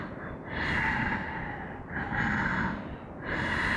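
A man breathing audibly while holding a strenuous back-bending yoga pose (floor bow): three long, hissing breaths, each about a second, with short pauses between.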